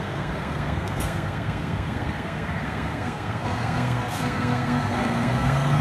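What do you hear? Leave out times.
Diesel trucks running as they pass in a slow convoy.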